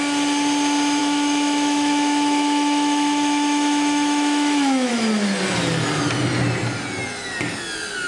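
Prolux CTX water-filtration vacuum's two-speed motor running on its high, full vacuum speed with a steady whine. About four and a half seconds in it is switched off and winds down, its pitch falling away.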